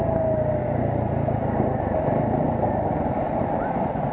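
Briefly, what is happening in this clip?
TVS Apache 200 single-cylinder motorcycle engine running at low speed as the bike rolls slowly and slows down.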